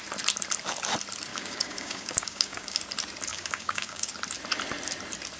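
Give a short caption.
Two kittens lapping and slurping yogurt from a stainless steel bowl: a fast, uneven stream of small wet licking clicks, picked up close to the bowl.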